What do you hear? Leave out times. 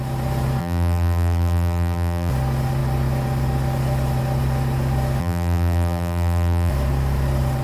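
Dodge Stratus car engine idling steadily, with a fast idle that points to a vacuum leak.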